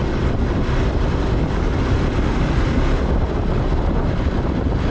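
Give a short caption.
Honda Super Cub C125's single-cylinder engine and exhaust on the move.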